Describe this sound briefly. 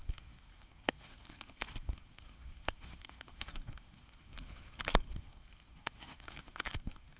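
Static-like crackle.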